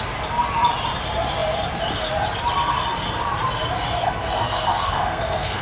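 Aviary birds chirping: short, bright, high notes in quick clusters of about three, repeating every second or two.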